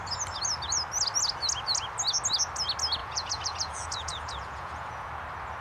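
Male indigo bunting singing: a rapid string of high, sharp, slurred notes lasting about four seconds, over a steady background hiss.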